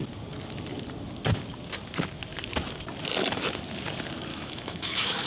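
A wooden stick raking hot coals and ash across the stones of a campfire pit: rough scraping and rustling with a few sharp knocks and crackles.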